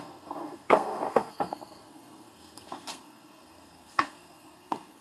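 Knocks and clatter of a Sanwa analog multimeter being handled and set down on a wooden tabletop: two sharp knocks at the start, a burst of rattling about half a second in, then a few light taps.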